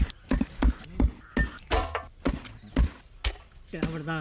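Knife chopping on a wooden board in a steady run of sharp strokes, about four a second.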